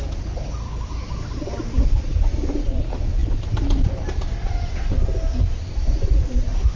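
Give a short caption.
Birds calling in short, low, scattered calls.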